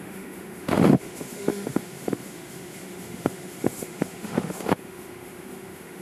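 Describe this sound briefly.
Automatic tunnel car wash running: the steady hum of its machinery and water spray.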